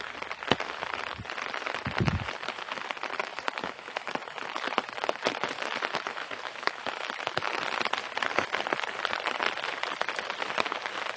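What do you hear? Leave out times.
Rain pattering.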